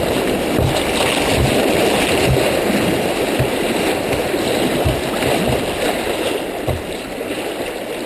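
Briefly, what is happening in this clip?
Fast, rushing creek water churning around a kayak's bow through a riffle, with occasional sharp knocks and splashes of water against the hull.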